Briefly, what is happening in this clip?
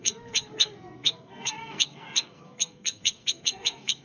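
Siri-siri kecil songbird singing: a fast string of sharp, high chipping notes in repeated bursts of several notes each, with softer, lower gliding notes in between.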